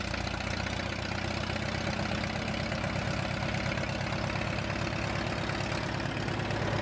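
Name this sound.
aircraft engine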